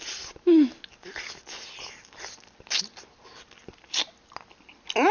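A person chewing and biting food close to the microphone, with wet crunching mouth sounds. A brief hummed sound comes about half a second in, and a loud, drawn-out hummed "mmm" near the end.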